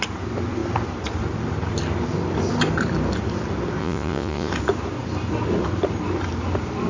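Close-up mouth sounds of a person biting and chewing soft food, a peeled banana: irregular wet clicks and smacks over a low steady hum.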